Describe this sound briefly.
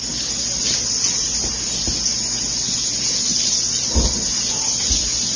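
Dense, steady high-pitched chorus of night insects and frogs.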